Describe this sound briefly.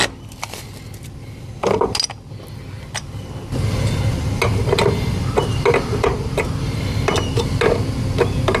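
Battery-powered hydraulic press tool crimping ZoomLock press fittings onto copper refrigerant line.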